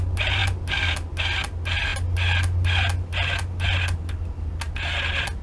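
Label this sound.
linear actuator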